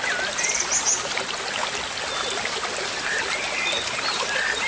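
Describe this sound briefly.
Small mountain stream burbling and trickling steadily, with small birds chirping and giving short high trills over it.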